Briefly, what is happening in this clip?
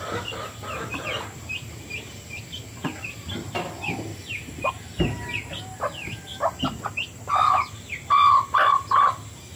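Chickens clucking, with many quick short peeps from chicks.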